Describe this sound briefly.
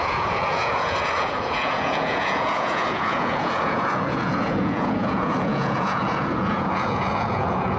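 Saab 35 Draken jet fighter's turbojet engine running loud and steady as the jet climbs away after takeoff and passes by: an even rush of jet noise.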